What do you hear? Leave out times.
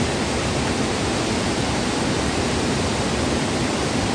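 Steady rushing of flowing river water, an even hiss that does not change.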